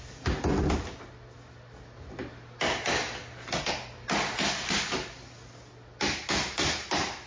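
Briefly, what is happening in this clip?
Runs of quick, sharp hammer taps, several in a row with short pauses between, knocking vinyl click-lock floor planks together as they are laid.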